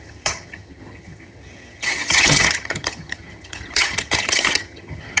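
Plastic cookie packaging crinkling and rustling in two bursts, one about two seconds in and one about four seconds in, with a few small clicks between.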